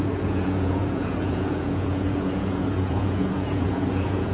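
JR East E235-series electric train standing at a station platform with its doors open, its onboard equipment humming steadily in a few constant low tones over a background hiss.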